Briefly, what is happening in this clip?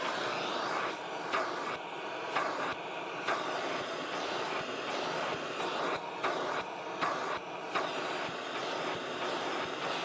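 Milwaukee M18 Packout wet/dry vacuum (0970-20) running with its hose pulling at a floor mat in a suction test.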